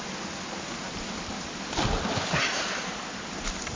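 Steady rush of a mountain stream pouring over rocks into a pool. A louder, rougher surge comes about halfway through.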